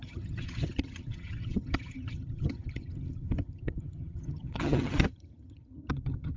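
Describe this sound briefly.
Rushing whitewater churning around a camera held in the rapids, partly underwater.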